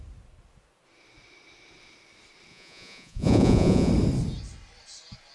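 A person's breath on a live microphone: one loud, rushing exhalation about three seconds in, lasting about a second and fading out.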